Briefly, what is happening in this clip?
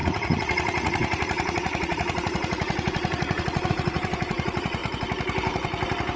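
Mahindra Yuvraj 215 NXT mini tractor's single-cylinder diesel engine running steadily under way.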